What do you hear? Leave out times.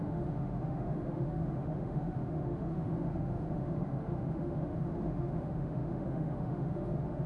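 Steady low rumble of engine and airflow noise inside the cabin of a Boeing 737-700 airliner, unchanging throughout.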